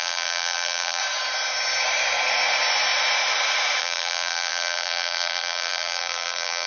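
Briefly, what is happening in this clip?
Handheld hair dryer on its low, cool setting running steadily: an airy rush with a faint steady whine.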